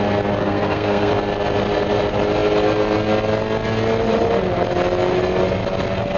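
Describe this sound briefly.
Spec Miata race car's four-cylinder engine running hard, heard from inside the cockpit.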